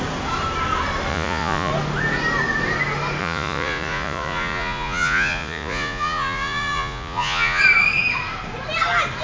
Fude St., Nangang Dist., Taipei City - The corner
School pupils are game sound with road noise, Rode NT4+Zoom H4n
台北市 (Taipei City), 中華民國, 6 March 2012, 13:24